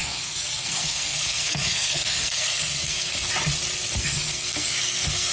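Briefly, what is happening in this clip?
Diced potatoes, red bell pepper and chopped tomato sizzling in a nonstick frying pan while being stirred with a slotted spatula, which scrapes and taps against the pan now and then.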